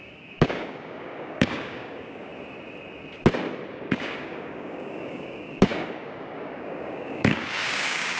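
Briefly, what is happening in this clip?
A 12-shot, 500-gram consumer firework cake firing.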